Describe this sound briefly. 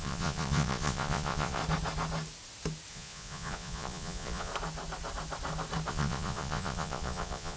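Quick back-and-forth rubbing on a colored-pencil drawing on paper, lightening and blending the pencil layers, in three stretches with short pauses.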